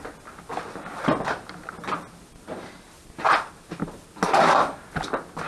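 A series of irregular knocks and scrapes, loudest about three and a half and four and a half seconds in.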